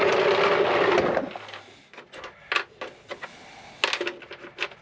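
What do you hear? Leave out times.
Small clicks and rattles of hand work: wire being handled and parts picked from a plastic tool organizer.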